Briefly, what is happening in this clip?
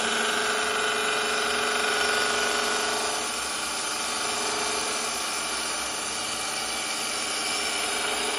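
STYLECNC STL1530-A wood CNC lathe running: the spindle turns a wooden baluster blank while a spinning brush sanding wheel works along the turned piece. The result is a steady machine whine and brushing noise whose pitch shifts a few times.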